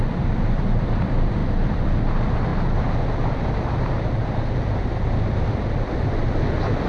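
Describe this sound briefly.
Airflow rushing steadily over the frame-mounted camera's microphone of an engineless hang glider in flight: a loud, even deep rumble of wind.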